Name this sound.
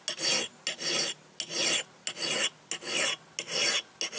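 hand file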